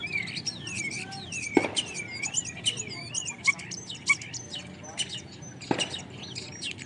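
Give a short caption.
A flock of starlings calling together, a dense chorus of overlapping chirps and up-and-down whistles.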